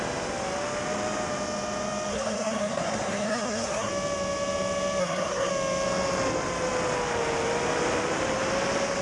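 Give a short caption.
Electric motors and propellers of a 6-inch FPV racing quadcopter (XNova 2206 2000 kV motors, HQ 6x3x3 props), heard from the camera on the drone: a steady whine whose pitch rises and falls with throttle.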